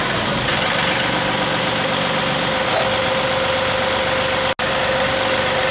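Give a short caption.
John Deere 2038R compact tractor's three-cylinder diesel engine idling steadily.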